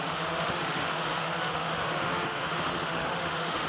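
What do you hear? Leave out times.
XK Detect X380 quadcopter's motors and propellers humming steadily in flight, heard close up through the drone's onboard camera microphone. The pitch wavers up and down as the throttle changes.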